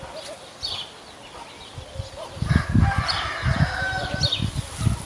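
A rooster crowing in one long call about halfway through, over small birds chirping. Low rumbling bumps on the microphone come in at the same time and are the loudest thing.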